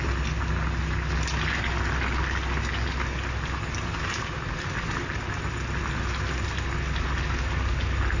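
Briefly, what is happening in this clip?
Mung bean stew boiling in a steel pan, bubbling steadily over a low rumble, with scattered small ticks as a spatula stirs in kai-lan leaves.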